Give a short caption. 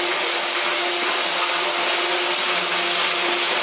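A screw and washer assembly machine running steadily with a continuous mechanical whir and hiss. A low hum comes and goes several times underneath.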